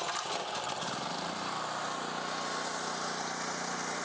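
Predator 9000 portable generator's single-cylinder gasoline engine running steadily, settling into an even note about one and a half seconds in. It is being run briefly after a fresh oil fill to circulate the oil before the level is rechecked.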